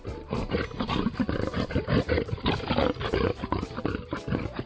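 Male lion roaring: a rapid series of loud, deep, repeated calls.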